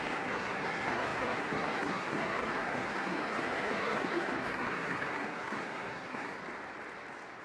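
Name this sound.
audience applause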